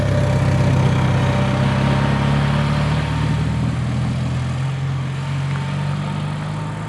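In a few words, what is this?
car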